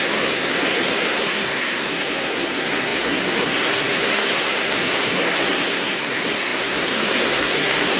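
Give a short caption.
Soft, small sea waves washing up onto a sandy beach.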